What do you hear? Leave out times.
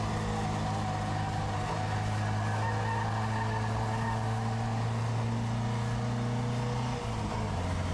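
Triumph Dolomite Sprint's 2.0-litre 16-valve slant-four engine running hard under load, heard from inside the cabin, with road and wind noise. The loud, steady engine note breaks and shifts pitch several times.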